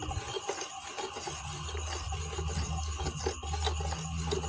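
Plastic spoon stirring and scraping in a plastic tub of aqua regia gold solution, faint repeated rubbing strokes as urea is stirred in to dissolve and neutralise the excess acid.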